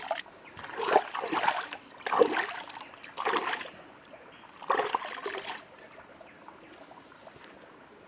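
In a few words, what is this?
water splashing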